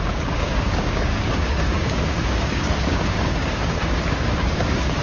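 Rain falling steadily, an even hiss of drops with a low rumble underneath.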